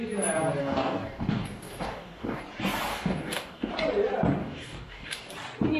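Scattered knocks and scrapes of a caver's boots and hands on rock while climbing a muddy flowstone slope on a fixed chain, with a muffled voice near the start.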